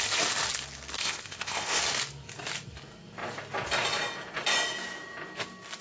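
Rustling, scraping and clattering from handling tortillas on a metal comal and a cloth-lined basket: a dense rustle at first, then scattered knocks, with a sharp clatter about four and a half seconds in.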